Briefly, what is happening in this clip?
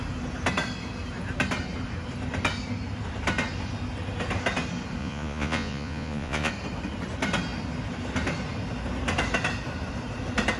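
Empty intermodal freight cars of a BNSF train rolling past at speed.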